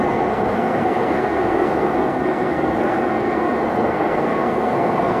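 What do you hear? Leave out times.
Diesel-electric locomotives 4716 and 4204 running steadily as they haul the train slowly past the platform. A loud, even engine drone with steady tones runs throughout, with faint rumble and clatter from the wheels on the rails.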